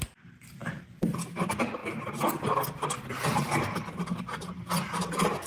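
Screwdriver turning and scraping on a light-switch cover plate's screws, with clicks and rattles as the plate comes off and the switch is pulled out of its wall box. A sharp click just after the start, then steady scraping and ticking from about half a second in.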